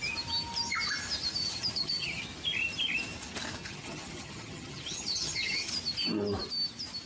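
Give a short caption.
Small birds chirping in quick runs of short high notes, with a few lower calls in between.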